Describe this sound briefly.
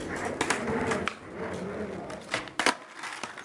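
Skateboard wheels rolling over paving stones, a rough rumble broken by several sharp clacks of the board.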